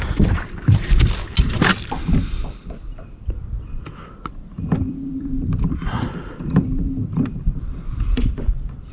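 A run of clicks and knocks as a just-caught crappie is unhooked and rod and tackle are handled in an aluminium boat, then a low motor hum comes on briefly twice, about a second and a half apart.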